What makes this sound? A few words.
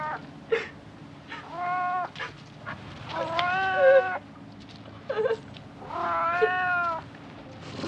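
cat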